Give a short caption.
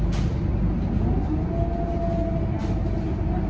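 Scania K230UB city bus heard from inside the cabin while standing still: its five-cylinder diesel engine idles with a steady low rumble and a constant high whine.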